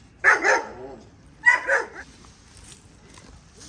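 Two loud, close animal calls about a second apart, each with a double peak.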